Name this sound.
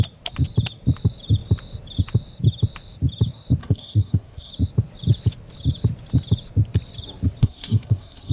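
thumps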